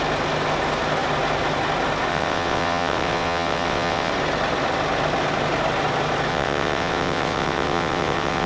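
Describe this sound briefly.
Scania P400 8x4 tipper's 13-litre straight-six diesel engine running steadily, with the steel tipper body raised.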